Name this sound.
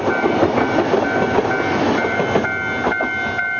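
train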